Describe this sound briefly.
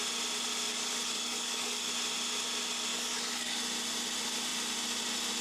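3 HP rotary screw air compressor running steadily under load, pumping against a partly closed ball valve, driven by its electric motor through a larger pulley. A steady machine hum with several steady whining tones above it.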